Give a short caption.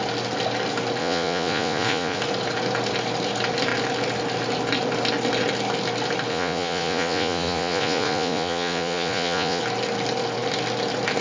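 Heavy rain falling steadily, a dense hiss of water with many small drop ticks, under a steady hum.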